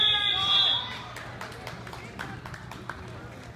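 A referee's whistle blown once: a single steady, high tone about a second long, heard over voices.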